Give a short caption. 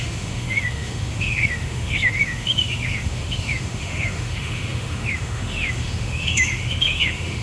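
Small birds chirping busily outdoors, a dense run of short, quick chirps, over a steady low background rumble.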